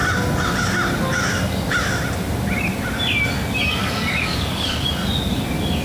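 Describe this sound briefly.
Wild birds calling.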